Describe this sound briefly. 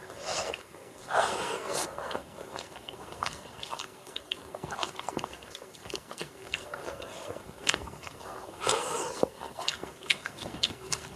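Close-miked chewing and biting as two people eat rice and bhurji with their hands, with irregular short sharp clicks and several louder mouthfuls.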